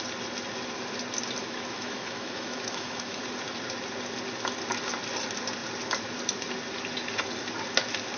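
Panko-breaded pejerrey fillets shallow-frying in hot oil in a disco pan over a high flame: a steady sizzle with scattered crackling pops.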